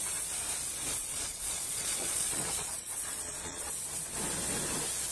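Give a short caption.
Pressure washer wand blasting water against caked mud on a truck's wheel arch, chassis and wheel rim: a steady loud hiss with water and mud splattering, over a low hum.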